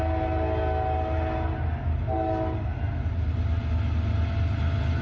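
Diesel freight locomotive's air horn sounding the grade-crossing signal: a long blast ends about two seconds in, a short blast follows half a second later, and the next long blast starts just at the end. A steady low rumble from the approaching locomotives runs underneath.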